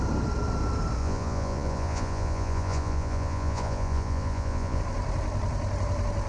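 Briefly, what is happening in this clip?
Kawasaki Versys 650 parallel-twin engine running steadily at riding speed under a constant rush of wind and road noise.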